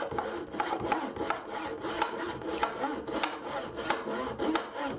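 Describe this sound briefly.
Small bow saw cutting a keyhole shape out of a wooden box front in quick back-and-forth strokes.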